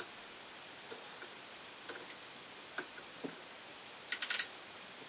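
Steel outside micrometer being worked on a crankshaft journal: a few faint scattered ticks, then a quick run of sharp clicks about four seconds in from the thimble's ratchet stop as the spindle closes on the journal.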